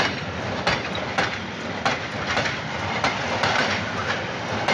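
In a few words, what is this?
freight train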